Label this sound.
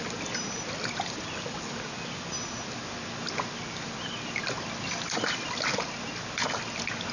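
splashing water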